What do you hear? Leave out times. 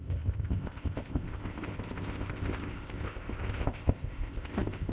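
Wind buffeting the microphone of a mountain biker's camera while riding dirt singletrack, with the bike's tyres and frame rattling and clicking over bumps in the trail.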